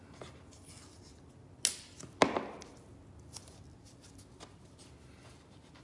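Blue painter's tape being torn and pressed down over nuts on a melamine bed rail: quiet handling with a few sharp rips and snaps, the loudest about two seconds in and another near the end.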